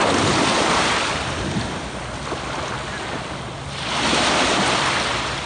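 Small, gentle waves breaking and washing up a sandy beach: one surge of surf at the start, a lull, then another wave washing in about four seconds in.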